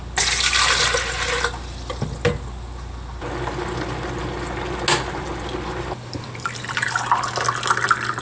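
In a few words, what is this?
pouring water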